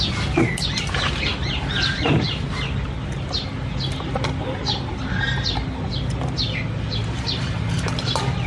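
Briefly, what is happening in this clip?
Small birds chirping on and off throughout, over a steady low hum. A few sharp snips of kitchen scissors cutting young green peppercorns from their stems stand out above them.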